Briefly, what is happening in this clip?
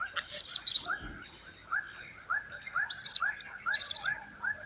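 Blue-crowned hanging parrot (serindit) calling.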